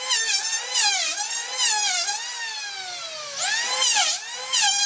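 Hand-held electric planer running along the edge of a wooden plank. Its motor whine repeatedly drops in pitch as the blades bite into the wood and rises again as they come free, with one long slow sag in the middle.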